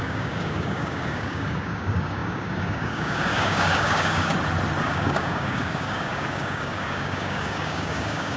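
A vehicle driving through floodwater: its engine runs low and steady under a rush of water churned up by the tyres, which swells for a couple of seconds about three and a half seconds in.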